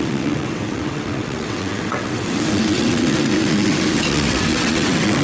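Steady background whir of a fan or similar machine in a room, growing a little louder about two and a half seconds in, with two faint light clicks.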